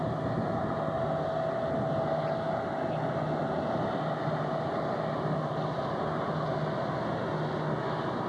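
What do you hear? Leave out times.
Diesel locomotives on a loaded coal hopper train running steadily as they draw closer, a low engine drone with a thin steady whine over it, mixed with the rumble of the passing hopper cars.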